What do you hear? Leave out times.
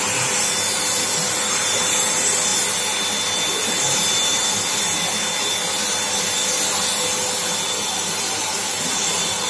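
Black & Decker HVLP400 electric HVLP paint sprayer running steadily while spraying paint: a constant whine over a hiss of air, without a break.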